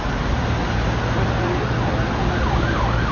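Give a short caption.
Steady road-traffic rumble with an emergency-vehicle siren.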